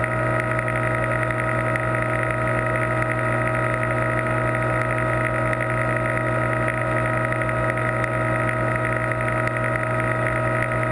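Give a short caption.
Aquarium tank's pump and aeration machinery humming steadily: a constant, unchanging drone with a deep hum and several fixed higher tones.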